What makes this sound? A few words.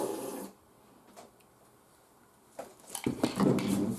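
movement noise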